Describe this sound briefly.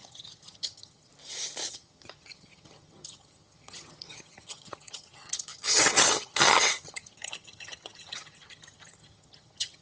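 Close-miked chewing of fried rice, with many small wet clicks and mouth sounds.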